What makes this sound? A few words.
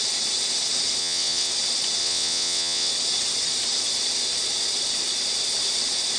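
band saw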